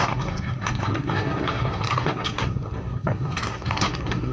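Close-up chewing of a macadamia-nut chocolate, with small crunches and mouth clicks coming irregularly.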